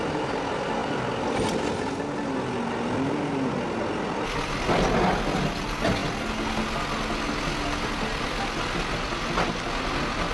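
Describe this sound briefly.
Heavy dump truck engines running steadily.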